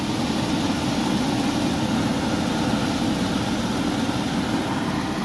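Furnace blower motor running steadily: a constant rush of air over a low hum. It keeps running after the control board has shut the rest of the system down on an open safety-switch circuit.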